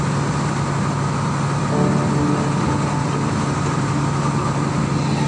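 An outrigger boat's engine running steadily under way, a constant low hum over the rush of churning water and wind.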